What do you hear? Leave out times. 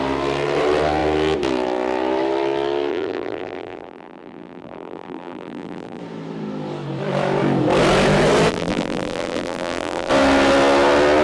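Racing motorcycles passing at full speed one after another, three loud passes with each engine note rising as the bike approaches and dropping steeply as it goes by, broken by sudden cuts.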